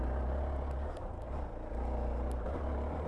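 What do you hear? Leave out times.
Motorcycle riding up a rough dirt trail, its engine running steadily under a heavy low rumble, with scattered sharp small ticks.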